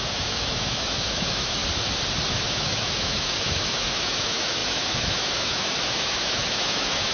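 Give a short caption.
A steady, even outdoor hiss with faint low rumbles now and then; no distinct events.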